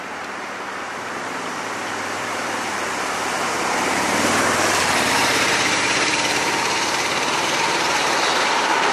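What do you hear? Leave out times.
Road traffic passing close by.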